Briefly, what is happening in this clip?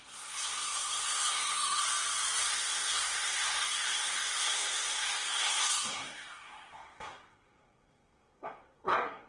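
Electric power saw cutting through a piece of timber.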